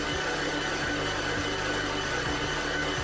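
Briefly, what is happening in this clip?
Hanabishi electric stand mixer running, its beaters whipping chiffon cake batter of egg yolks and cake flour.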